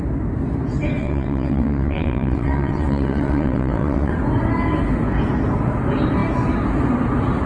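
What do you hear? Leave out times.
Sapporo subway Namboku Line train (a rubber-tyred 5000 series) arriving at the platform, its rumble building as it approaches.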